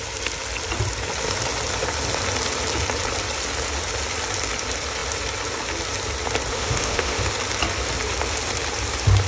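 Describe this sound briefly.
Njama njama (huckleberry leaves) frying in oil with tomatoes and onions in a metal pot.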